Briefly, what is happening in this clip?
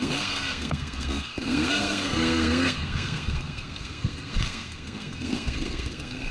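2014 KTM 250 XC-W two-stroke dirt bike engine revving up and down over and over while riding trail, with scattered sharp knocks.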